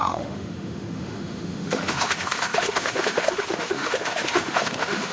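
Hand vigorously sloshing and scrubbing a muddy plastic toy dinosaur in pond water, with choppy splashing that starts about one and a half seconds in.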